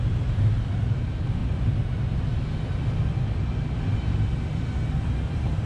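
Steady low rumble of factory-floor background noise, with no distinct events.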